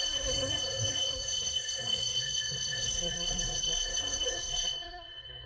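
An alarm bell ringing steadily, which stops abruptly about four and a half seconds in.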